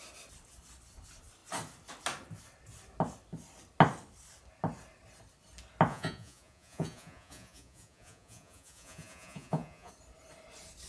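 Hand-forged Kent pattern axe chopping into wood: about a dozen sharp, irregular blows, the loudest about four seconds in.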